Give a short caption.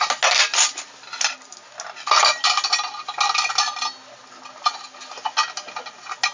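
Hacksaw cutting through a steel threaded rod in several spells of steady rasping.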